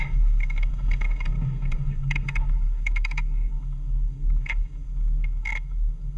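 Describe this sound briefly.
Jeep Wrangler crawling along a muddy trail: low engine and drivetrain rumble with rapid rattles and knocks from the body and suspension over the rough ground.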